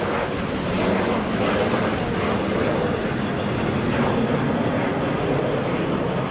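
CT-114 Tutor jet flying overhead: the steady rush of its single J85 turbojet engine.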